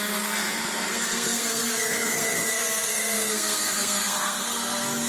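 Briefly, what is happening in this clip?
Several racing kart engines lapping, their high-pitched notes repeatedly rising as the karts accelerate out of the corners and falling as they lift, with several engines overlapping.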